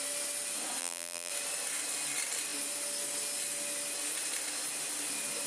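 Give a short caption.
Dyson DC25 upright vacuum cleaner running over carpet: a steady motor whine and rush of air, with its worn brush bar turning.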